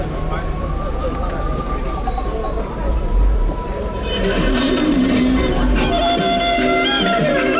Skopje, Audiotape Sellers, rec 1999